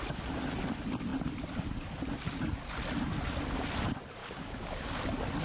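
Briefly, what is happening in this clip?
Shallow, fast-flowing stream rushing over rocks while a hiker wades across it.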